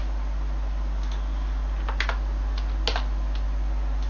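About five scattered, sharp clicks from computer keys and mouse as text is selected and reformatted, the loudest one about three seconds in, over a steady low electrical hum.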